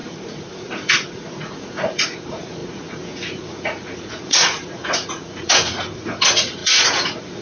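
Clothes dryer running with a low steady hum, while something in the drum clicks and knocks at irregular moments as the load tumbles, the loudest knocks coming in a cluster toward the end.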